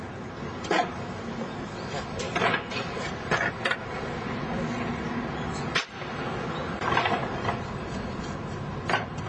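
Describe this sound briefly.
Pieces of scrap wood dropped into a metal drum furnace, knocking and clattering about a dozen times at irregular intervals over a steady background hum.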